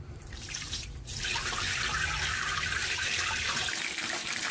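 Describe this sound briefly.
Water running from a tap and splashing into a metal pot of rice.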